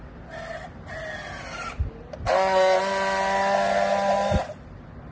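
Battery-powered handheld plastic strapping tool working a strap around a bale. Its motor whines and rises in pitch from about half a second in as it tensions the strap. Then comes a louder steady hum for about two seconds as it friction-welds the strap seal, cutting off abruptly.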